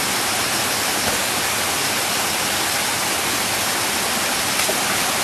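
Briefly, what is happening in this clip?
Steady rushing of water, like rain or a stream, with a few faint clicks. A faint high pulsing chirp runs through the first part.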